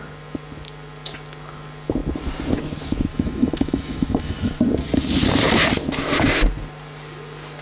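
Irregular soft knocks and rustling close to a microphone, with a louder rustle about five seconds in, over a steady low electrical hum.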